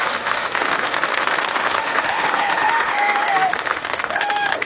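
Audience applauding with dense, steady clapping, giving way to a man's voice at the very end.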